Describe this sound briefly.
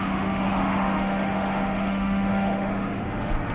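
Supermarine Spitfire Mk XIV's Rolls-Royce Griffon V12 engine and propeller running at power as the fighter flies aerobatics overhead.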